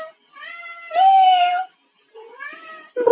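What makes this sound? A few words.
humming voice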